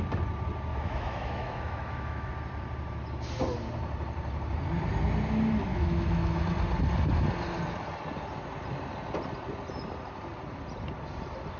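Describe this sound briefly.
International rear-loader garbage truck with a Heil PowerTrak body idling steadily.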